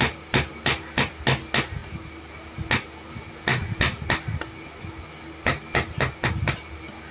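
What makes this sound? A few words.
hammer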